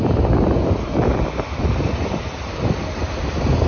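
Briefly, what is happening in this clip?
Wind buffeting a phone microphone on a moving motorbike or scooter in traffic, a loud steady rush of wind with road and engine noise underneath.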